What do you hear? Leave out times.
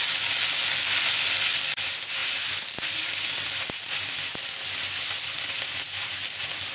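Oil sizzling steadily on a hot iron tawa as mashed colocasia (arbi) patties are laid down one by one to shallow-fry.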